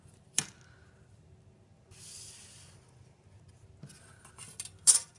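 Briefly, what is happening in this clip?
A metal ruler being set down and shifted on a tabletop, giving a handful of sharp clinks and taps spread over the stretch, with soft scratchy strokes of a permanent marker drawn along its edge in between.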